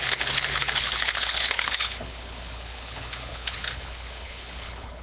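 Soap batter being poured and scraped between plastic measuring jugs: a quick run of small clicks and splashes for about three seconds, then quieter, with a couple of single clicks.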